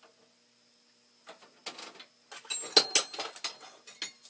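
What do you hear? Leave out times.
Bench drill press work on a metal tool plate: a faint steady hum under scattered light metallic ticks and clicks.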